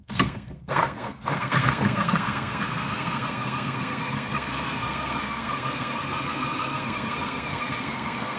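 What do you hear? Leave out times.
Electric drill running a 64 mm bi-metal hole saw through the plastic wall of an ammo crate at reduced speed.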